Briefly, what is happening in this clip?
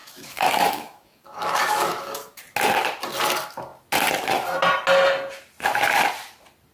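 Crisp baked cassava-starch (polvilho) biscuits rustling and clattering against a plastic bowl and metal baking pan as they are scooped up and dropped in by hand, in a series of short bursts.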